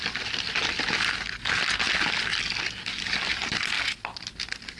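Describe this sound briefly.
Plastic toy surprise eggs clicking and clacking against one another as they are picked up and handled, with stretches of crinkling and tearing as the printed plastic wrapping is peeled off an egg.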